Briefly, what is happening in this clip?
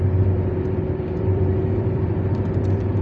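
Car cruising along a highway, heard from inside the cabin.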